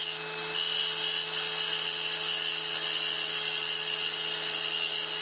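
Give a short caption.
Bench-top power saw motor running steadily with a constant hum and whine while a small piece of petrified rock is pressed against its spinning blade and ground to shape.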